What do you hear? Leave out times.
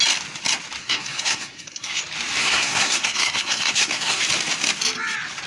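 Powdered earthing compound poured from plastic bags into an earth-rod borehole. It makes a dense crackling hiss.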